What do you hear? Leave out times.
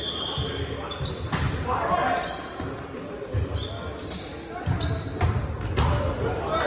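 Indoor volleyball play in a reverberant gymnasium: players call out and shout while the ball is struck and bounces on the hard floor several times, with sharp smacks that ring in the hall.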